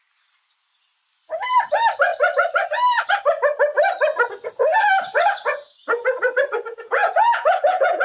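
Spotted hyena giggling: a rapid string of short, high, rising-and-falling notes that starts about one and a half seconds in, breaks off briefly past the middle, then carries on until just before the end.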